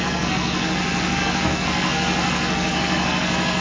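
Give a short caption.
Engine driving an Advance D300 marine gearbox running steadily on a test run.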